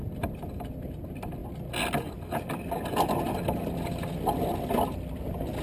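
Irregular clicking and ratcheting of a sailboat's deck gear over a rush of water and wind. The rush grows louder about one and a half seconds in.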